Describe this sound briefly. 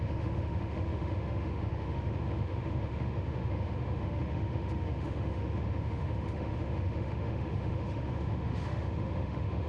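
2012 NABI 40-SFW transit bus's Cummins ISL9 diesel inline-six running steadily, heard from inside the cabin as an unchanging low drone.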